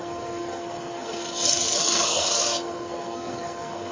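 Worn sanding disc spinning on the lathe with a steady hum. About one and a half seconds in, a small wooden figure is pressed against the disc for just over a second, giving a loud rasping hiss of coarse sanding.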